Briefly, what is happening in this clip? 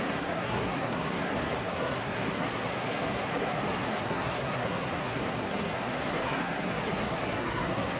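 Whitewater rapids rushing over rocks: a steady, unbroken rush of water.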